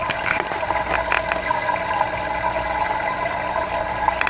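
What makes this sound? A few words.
aquarium filter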